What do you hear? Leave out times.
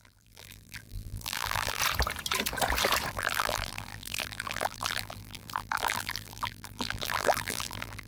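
Water sloshing and splashing in a plastic basin as a gutted snakehead fish is scrubbed by hand, in uneven bursts.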